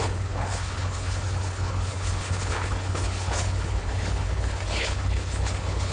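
The zipper of a small black fabric carrying pouch for a DJI Mic wireless microphone is drawn open in several short pulls.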